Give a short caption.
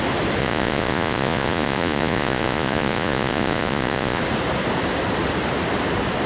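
Niagara River rapids rushing through the gorge: a steady, unbroken rush of white water.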